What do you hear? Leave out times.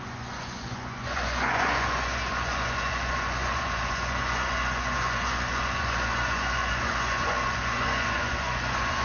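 Weigh Right G-50-HC direct-fill weighing scale filling roasted peanuts: its vibratory feeder pans hum steadily with several fixed tones as the peanuts trickle through.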